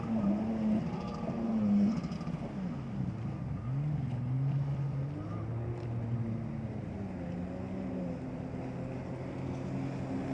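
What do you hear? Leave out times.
Jet ski engines running hard as two or three personal watercraft ride past, their pitch repeatedly rising and falling as they pass and change throttle. Several engines overlap at once.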